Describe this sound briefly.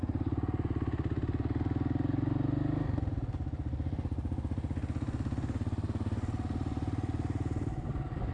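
Kawasaki KLR650's single-cylinder four-stroke engine running under way, a steady, fast thumping beat.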